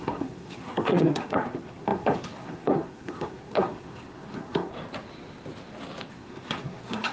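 Screwdriver backing a screw out of an oak table apron: scattered short clicks and scrapes of the blade in the screw slot and the screw turning in the wood, with a few louder knocks in the first half.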